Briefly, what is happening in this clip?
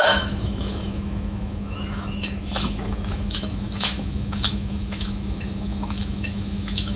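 A woman hiccuping repeatedly while eating: about six short, sudden hiccups at uneven gaps.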